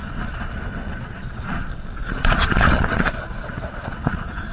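Steady wind and sea noise on the microphone aboard a small boat, with a short cluster of sharp knocks about two and a half seconds in.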